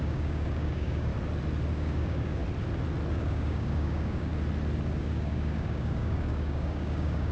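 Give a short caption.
Light airplane's piston engine and propeller running at steady power, a constant low drone with no change in pitch.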